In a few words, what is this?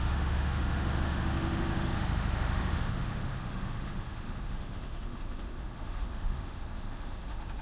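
bus engine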